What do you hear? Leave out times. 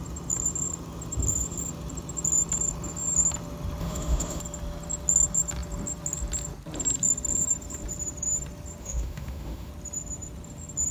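A model diesel locomotive with a sound decoder running past on the track.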